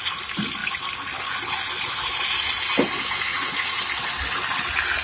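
Ghevar batter deep-frying in hot ghee, a steady sizzling hiss from the bubbling fat.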